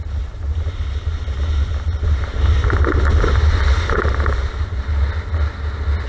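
Water splashing up in sheets as a Volvo XC90's tyres plough through deep puddles on a flooded lane, in two loud surges about two and a half and three and a half seconds in. Under it runs a steady low rumble of wind on the outside camera.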